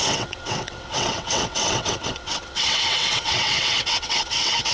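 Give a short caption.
A turning tool cutting into the inside of a wooden bowl spinning on a Laguna wood lathe: a rough scraping hiss of shavings peeling off. It comes and goes in short stops and starts as the tool enters and leaves the cut.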